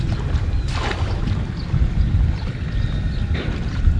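Wind buffeting the microphone with a steady low rumble, and barefoot steps splashing through shallow muddy water and grass, the clearest splashes about a second in and again near the end.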